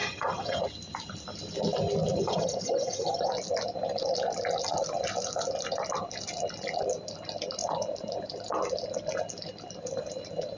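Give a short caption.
Salan gravy bubbling as it simmers in a pan.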